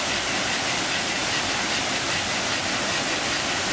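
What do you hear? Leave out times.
Steady rush of a small waterfall and stream cascading over rocks.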